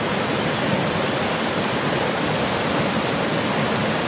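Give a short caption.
Jungle river flowing fast over rocks: a steady, even rush of water.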